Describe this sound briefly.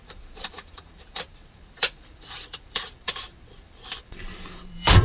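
Scattered light clicks, taps and brief rubbing of kitchen items and a stovetop moka pot being handled at a small sink and stove, ending in a louder knock as the moka pot is set down on the metal grate of the gas burner.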